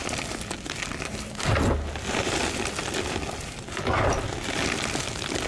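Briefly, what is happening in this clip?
Dyed gym chalk crushed and crumbled by hand: dry crunching and crackling as chunks break apart into powder, with sharp snaps at irregular moments.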